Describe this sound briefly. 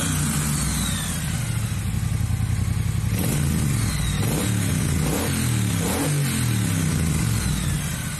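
2021 Triumph Bonneville T120's 1200 cc parallel-twin engine on its stock exhaust, idling in neutral.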